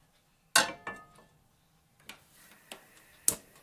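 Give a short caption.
Heavy black frying pan set down on a gas stove's metal grate and shifted into place: a series of metallic clanks and knocks with brief ringing.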